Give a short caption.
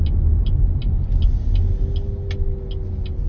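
Car road and engine rumble heard while driving in traffic.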